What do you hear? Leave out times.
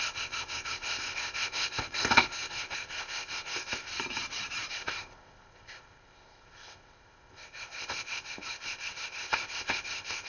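Fine-grit sandpaper on a long aluminium leveling beam rubbed back and forth over EVO gold fret wire on a guitar neck, a steady scratchy rasp with small knocks at the stroke turns: fret leveling.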